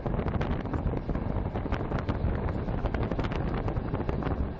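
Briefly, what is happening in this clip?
Steady wind rush buffeting the microphone over the low rumble of a passenger train rolling along the track.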